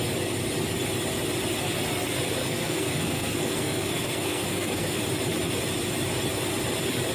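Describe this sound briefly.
Steady drone of running factory machinery: a constant hum with several held tones and no distinct strokes or impacts.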